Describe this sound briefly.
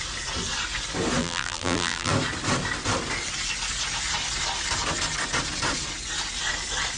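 Steady hiss of water spraying from a hand-held bath hose nozzle into a dog's wet coat, with water running onto a stainless steel tub. A few brief low bumps come through it.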